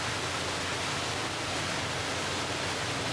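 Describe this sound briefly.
Passenger boat M/S Ramsö under way: a steady rushing wash of water along the hull, with a low, even engine drone beneath it.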